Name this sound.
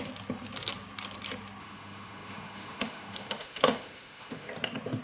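pens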